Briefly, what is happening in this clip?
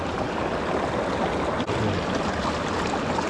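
Shallow stream water running over rocks: a steady rushing babble.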